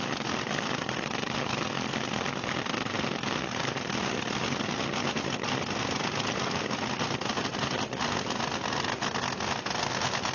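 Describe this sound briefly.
Supercharged nitromethane Top Fuel dragster engines running loudly and steadily.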